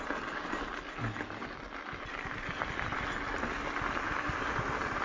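Mountain bike rolling along a dirt singletrack: steady tyre and wind noise with frequent low knocks and rattles from bumps in the trail, picked up by a GoPro mounted on the rider or bike.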